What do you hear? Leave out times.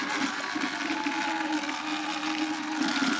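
Sur Ron X electric dirt bike riding along a dirt trail: a steady electric-motor and chain whine over a haze of tyre noise on gravel and leaves, with a few short knocks from bumps.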